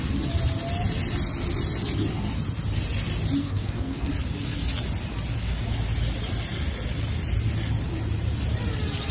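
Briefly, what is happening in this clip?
Water hissing steadily from the spray nozzle of a hose-end watering wand onto potted succulents in gravel-topped pots.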